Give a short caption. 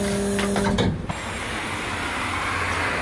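Electric rear-loader garbage truck's packer compacting bagged trash in the hopper: a steady hum with knocks and crunches of bags and metal.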